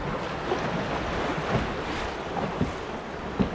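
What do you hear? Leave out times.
River water rushing through a stretch of rapids around an open canoe being paddled, with wind buffeting the microphone. A few short thuds come from the paddle strokes.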